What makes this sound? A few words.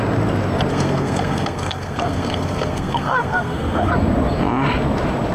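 goose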